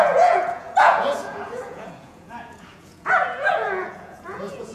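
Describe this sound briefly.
Police service dog barking loudly in repeated bursts while holding a suspect at bay.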